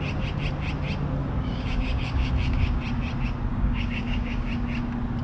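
Socket ratchet clicking fast, about ten clicks a second, in three bursts as it is swung back and forth, unscrewing the top cap of a Fox 36 air fork with a 32 mm socket. A steady low hum runs underneath.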